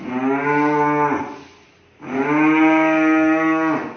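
A boy imitating a cow with his voice: two long moos, the second starting about two seconds in and held a little longer.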